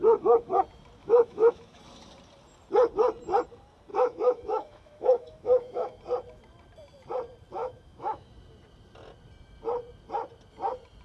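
Dog barking repeatedly in quick runs of two to four barks: alert barking at a car pulling up to its home.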